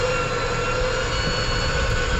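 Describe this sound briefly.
Vehicle engine running under load during a winch recovery.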